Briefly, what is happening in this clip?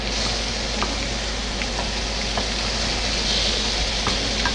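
Marinated lamb chops sizzling on a hot ridged cast-iron grill pan, the sizzle stepping up and growing louder as more chops are laid down. Light clicks of metal tongs against the pan and meat come and go throughout.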